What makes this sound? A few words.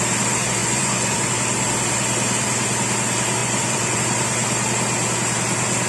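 chainsaw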